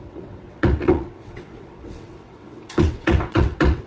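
Claw hammer striking the connectors on the top of a clothes cabinet frame while it is being assembled: two blows about a second in, then, from about three seconds in, a steady run of about four blows a second.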